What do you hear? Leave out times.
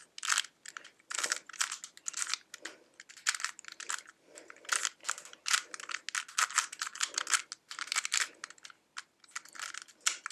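Modded Rubik's brand 3x3 cube (an edge cube with added internal pieces, lubricated) turned fast in a timed speedsolve: rapid bursts of plastic clicking and clacking as the layers turn, broken by short pauses.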